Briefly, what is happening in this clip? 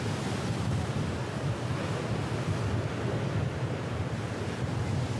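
Surf breaking and washing over a rocky inlet jetty, with wind buffeting the microphone as a steady low rumble.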